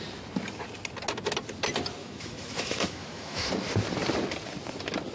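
Light handling clicks and rustles: a few sharp ticks about a second or two in, another about three seconds in, with faint rustling between.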